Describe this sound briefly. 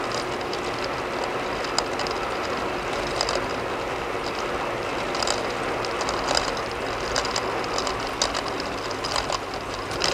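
A car cruising at about 85 km/h on a concrete road, heard from inside the cabin. Steady tyre and road noise over a low engine hum.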